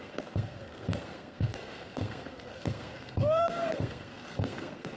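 Aerial firework shells going off in a rapid series of sharp bangs, about two a second.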